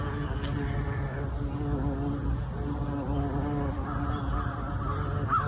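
Bumblebee buzzing in flight, a steady droning hum that wavers slightly in pitch and briefly fades before returning. A short, sharper, higher sound comes near the end.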